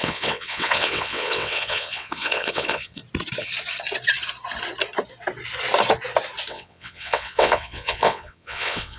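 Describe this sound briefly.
Rustling and irregular plastic clicks and clacks as plastic toy-kitchen pieces and paper play money are handled.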